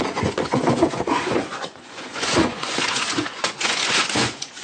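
Cardboard shipping box and its paper packing being handled: irregular bursts of rustling and crinkling.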